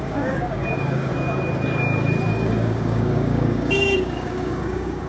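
A vehicle horn gives one short beep about three and a half seconds in, the loudest sound here, over the steady low hum of an engine running nearby.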